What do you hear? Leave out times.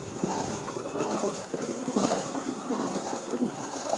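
Footsteps wading through shallow water, splashing with each step in an uneven rhythm.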